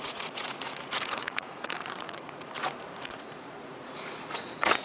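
Clear plastic bags crinkling as small packaged squishy toys are handled and set down, a quick run of crackles that dies away, then one sharp click near the end.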